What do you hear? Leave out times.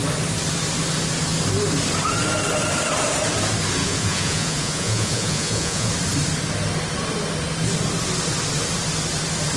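Trumpf TruLaser 2030 CO2 laser cutter running while it cuts.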